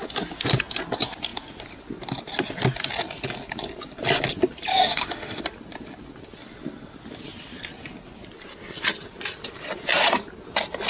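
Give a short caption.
Thin plastic drinks bottle crinkling and clicking as it is handled and cord is tied onto it to make a bottle trap.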